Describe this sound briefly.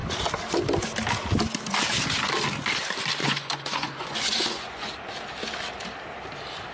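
Close handling noise of hands working raw chicken heads and plastic drink bottles tied with rope.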